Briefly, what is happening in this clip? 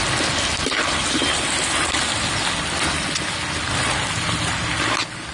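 Metal spatula clinking and scraping against a steel wok while stir-frying noodles.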